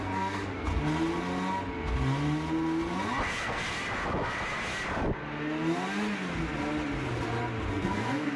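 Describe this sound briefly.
Ferrari F355's 3.5-litre V8 revved with repeated throttle blips.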